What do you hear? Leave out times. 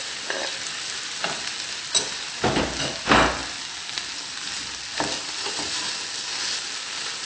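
Sliced potatoes and onion sizzling in hot oil in a frying pan over a high gas flame, with a wooden spatula stirring and scraping through them.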